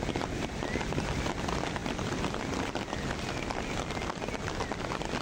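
Heavy rain falling steadily, with a dense spread of close raindrop ticks.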